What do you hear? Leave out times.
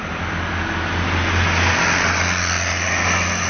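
Road traffic: small trucks and motorcycles driving past one after another, each engine and its tyre noise swelling and fading.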